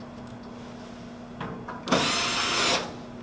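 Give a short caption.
Cordless screwdriver driving Torx 30 screws into an enclosure sidewall.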